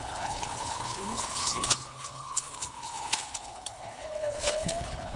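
Siren wailing with a single tone that rises slowly for about two and a half seconds, falls for about the same, then starts to rise again, with scattered sharp clicks over it.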